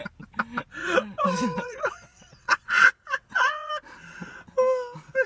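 People laughing hysterically: a quick run of short staccato bursts, then high-pitched squealing, wheezing laughs in several breaths.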